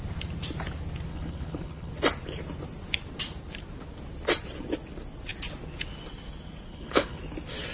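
Small cooked snails sucked out of their shells, a series of short sharp sucks spaced a second or so apart, over a steady high-pitched background tone.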